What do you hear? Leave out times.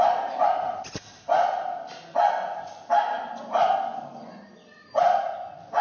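Recorded dog barks played from a phone speaker.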